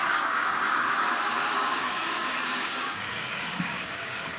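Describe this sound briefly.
00-scale model tram running along its track, driven by a small electric motor unit.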